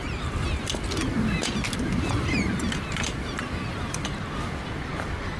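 Seabird colony calling, many overlapping cries, with a few sharp clicks or knocks scattered through.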